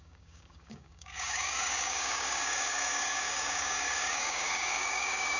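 Corded electric jigsaw switched on with a click and run free in the air, not cutting: its motor whines up to speed about one and a half seconds in, then steps up to a higher, steady pitch about four seconds in.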